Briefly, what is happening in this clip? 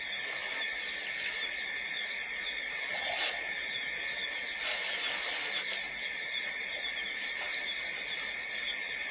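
Steady, high-pitched night chorus of insects, continuous and finely pulsing, with a few faint ticks here and there.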